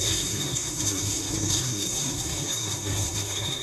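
Powered-up Lenze EV751 motor drive board giving a steady electrical hum made of several low tones, with a thin high whine and hiss above it.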